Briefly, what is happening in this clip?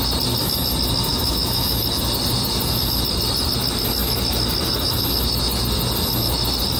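Crickets chirping at night in a steady, unbroken chorus.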